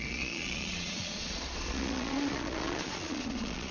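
Toyota Chaser drift car accelerating toward the camera. Its engine note rises for about three seconds, with a high whistle climbing alongside it, then drops near the end as it eases off.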